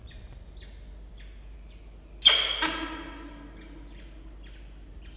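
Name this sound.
falcon chick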